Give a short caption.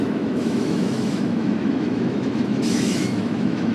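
BNSF intermodal freight train rolling steadily past, a continuous rumble of railcar wheels with clicking over the rail joints.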